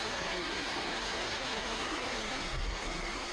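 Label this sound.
waterfall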